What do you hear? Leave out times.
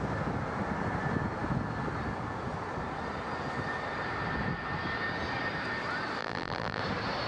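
Boeing 747-400's four jet engines on a low landing approach, a loud steady rush of engine noise with high whines that slowly fall in pitch as the airliner passes over and descends to the runway.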